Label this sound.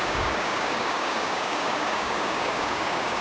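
river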